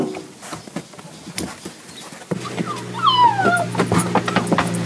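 Husky puppies' paws patter and click on wooden boards. About halfway a puppy whimpers: a few high whines that slide down in pitch, over a steady low hum that starts at the same moment.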